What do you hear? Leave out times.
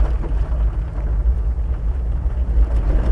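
Inside a vehicle driving on a gravel dirt road: a steady low engine and tyre rumble, with frequent small knocks and rattles from the rough surface.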